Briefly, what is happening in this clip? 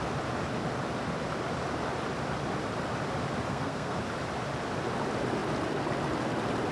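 A fast river rushing over rocks and small rapids, a steady, even rush of water.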